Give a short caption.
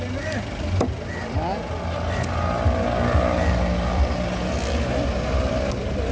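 A motor vehicle's engine running steadily nearby, with a few sharp knocks scattered through, likely a knife striking the wooden cutting board as the tuna is cut.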